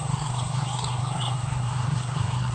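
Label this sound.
crickets and birds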